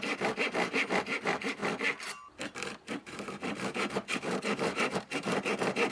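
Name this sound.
saw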